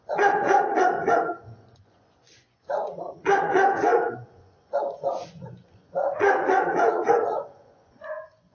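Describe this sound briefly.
Dog barking in repeated bouts.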